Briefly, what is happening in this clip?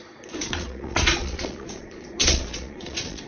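A dog eating its breakfast.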